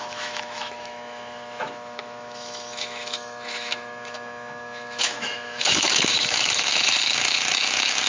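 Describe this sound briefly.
Homemade pulse motor being started.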